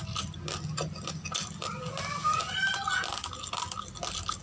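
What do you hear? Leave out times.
Raw uncooked rice being chewed close to the microphone: a dense, irregular run of small crisp cracks and clicks as the hard grains are crunched.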